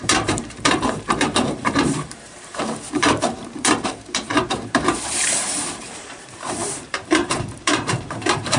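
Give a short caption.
Hand snips cutting through sheet-metal chimney flashing.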